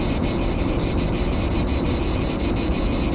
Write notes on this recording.
Cicadas near mid day, really loud, transit rumble and ocasional planes passing by. Recorded in XY stereo mode with a pair of cardioid oktava mics and a Tascam DR70.